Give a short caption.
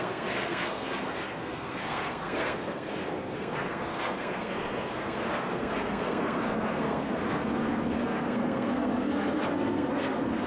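Hispano HA-220 Super Saeta's jet engines in flight: a rushing jet noise with a high whine falling slowly in pitch.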